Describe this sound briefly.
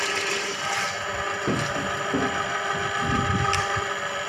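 Drain-cleaning machine running steadily, its spinning spiral cable churning the water in a blocked drain, with a few brief knocks as the cable works. This is the sound of a clogged drain being snaked clear.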